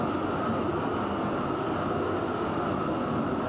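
Steady, even rushing hiss of workshop equipment while patina is applied to a bronze sculpture, with no breaks or strokes.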